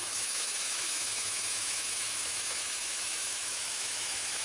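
Thin-cut Angus chuck steaks and onion rings sizzling steadily on a hot flat-top griddle (plancha), a steady frying hiss. The sizzle steps up in loudness about half a second in, just after a steak is turned with tongs.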